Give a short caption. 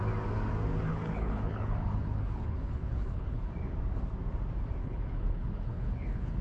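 Street traffic noise.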